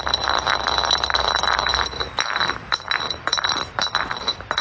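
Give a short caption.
Glass bottles clinking and knocking together in a rapid, continuous patter, with a high ringing.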